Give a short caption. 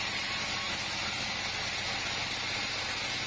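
Sawmill band saw running with a steady drone and a thin high whine, ripping wadang timber planks fed through the blade.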